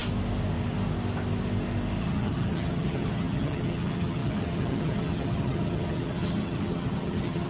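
Steady low hum of refrigerated display cases, several held tones over a low rumble, with a couple of light clicks.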